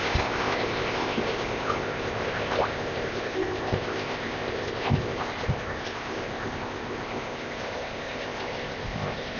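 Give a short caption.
Steady rush of water from a clear rocky mountain stream below a waterfall, flowing evenly without a break.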